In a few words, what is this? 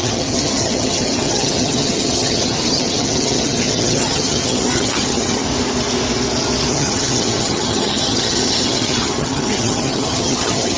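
sizzling butter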